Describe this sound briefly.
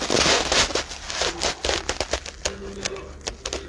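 Handling noise from a phone's microphone: irregular rustling, scraping and clicks as the phone is shifted about in the hand and rubs against clothing.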